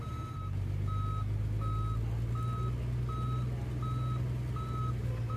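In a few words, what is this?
reversing alarm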